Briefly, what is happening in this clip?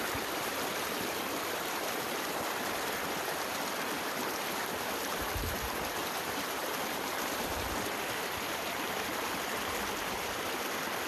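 Small mountain creek running fast and shallow over rocks: a steady rushing babble of water.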